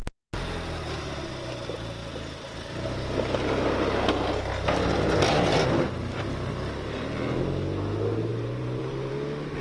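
A lowered Ford Fiesta ST's engine as the car drives off past the camera, getting louder in the middle, then revving up with a rising pitch near the end as it accelerates away. A brief knock right at the start.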